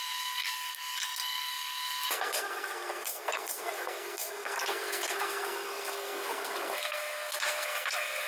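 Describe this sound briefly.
Wooden slats knocking, clacking and sliding against each other and against a wooden workbench as they are handled and fitted together: many sharp knocks over a steady background hum.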